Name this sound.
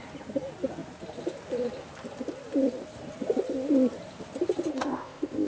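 pigeon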